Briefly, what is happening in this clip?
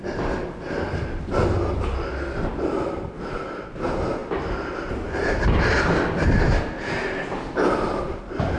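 Heavy breathing of a person climbing many flights of stairs, close to the microphone, with footsteps on the steps and a few louder thumps.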